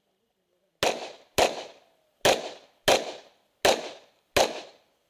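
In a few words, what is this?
revolver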